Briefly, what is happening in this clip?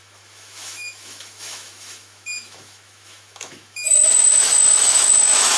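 TBS Discovery quadcopter's four brushless motors and propellers spinning up.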